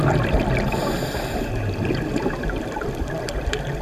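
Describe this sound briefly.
Scuba diver breathing through a regulator underwater.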